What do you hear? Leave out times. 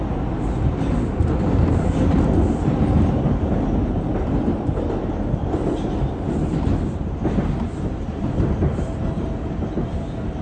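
An R142 subway car running at speed through the tunnel, heard from inside the car: a steady rumble of wheels on rail with repeated clicks.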